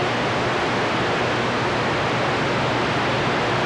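CB radio receiving on channel 28 (27.285 MHz), its speaker giving a steady rush of static, with no voice on the channel.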